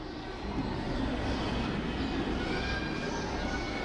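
A loud, steady rumbling noise that swells up over about the first second and then holds, with faint high whining tones through the middle.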